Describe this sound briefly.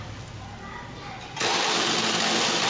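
Sewing machine stitching in three runs.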